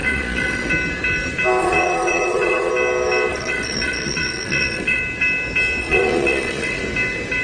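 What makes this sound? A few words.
train horn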